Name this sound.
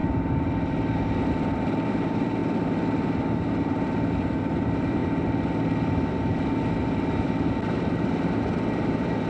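aircraft engine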